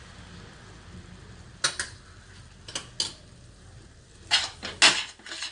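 A metal spoon stirring a thick sesame-jaggery burfi mixture in a stainless steel pan, scraping and knocking against the metal. There are a few sharp clicks about two and three seconds in, then a louder run of scrapes near the end. The mixture is close to done, rolling together and coming away from the pan.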